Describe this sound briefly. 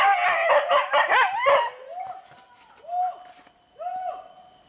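Pack of hunting dogs barking and yelping in excited bursts while searching for wild boar.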